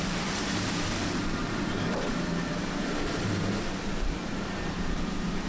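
Triple outboard motors on a center-console boat running hard through choppy water, a steady engine drone under the hiss of spray, with a short splash of a wave about two seconds in.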